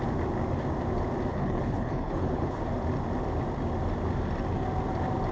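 A car driving along a city avenue, heard from inside the cabin as a steady, even engine and road noise.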